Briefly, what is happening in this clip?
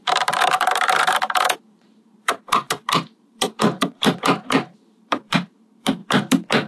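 Small magnetic balls clicking and snapping together, in quick runs of sharp clicks and short rattling clusters that cut off abruptly between brief silent gaps.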